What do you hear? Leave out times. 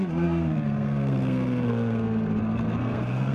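Aprilia SXV 450 V-twin supermoto engine, heard on board at racing speed: its pitch climbs as it accelerates and falls away as it slows for corners, over and over, with quick dips and rises of revs through the turns.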